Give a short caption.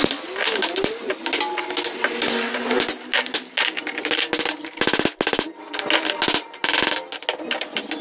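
Irregular sharp clinks and knocks of a steel flat chisel on green stone as grinder-scored segments are broken out of a carved sink bowl, with broken stone pieces clattering in quick clusters.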